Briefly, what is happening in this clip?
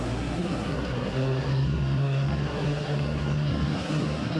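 Intercity passenger train moving through the station, a continuous low mechanical hum with steady low tones over rumbling track noise.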